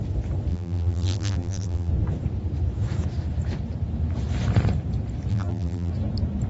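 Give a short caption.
Cats licking a squeeze-tube treat and lapping water close to the microphone: irregular wet licking, lapping and chewing clicks over a low steady rumble.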